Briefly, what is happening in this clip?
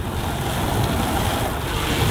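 Wind buffeting the microphone.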